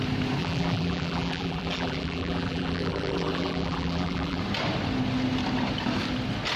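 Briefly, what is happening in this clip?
Komatsu PC78UU mini excavator's diesel engine running steadily under load while its bucket breaks down a masonry wall, with a few sharp knocks of falling rubble.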